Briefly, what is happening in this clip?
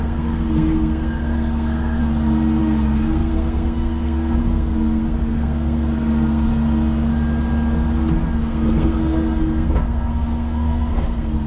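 Cat excavator's diesel engine running steadily under load while its hydraulics work the boom and bucket, digging into a dirt hillside. The engine note dips briefly in pitch a few times as the hydraulics take load.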